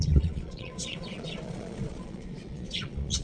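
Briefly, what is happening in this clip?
Budgerigars chirping and twittering in many short high calls, with wing flapping and fluttering between them.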